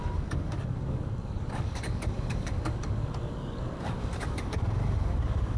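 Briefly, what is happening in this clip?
Bajaj Pulsar NS160's single-cylinder engine being started on a tank that is nearly out of petrol, with a few scattered clicks.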